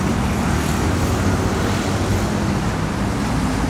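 Steady road traffic noise with a low rumble, picked up by a camera's built-in microphone without an external shotgun mic.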